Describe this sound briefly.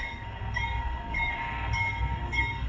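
GE 44-ton center-cab diesel locomotive running slowly close by, its engines a steady low rumble.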